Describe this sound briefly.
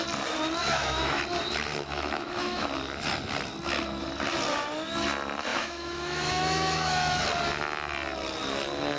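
Radio-controlled model helicopter flying aerobatic manoeuvres. Its rotor and motor sound rises and falls in pitch as it swoops and turns, with a steady high whine underneath.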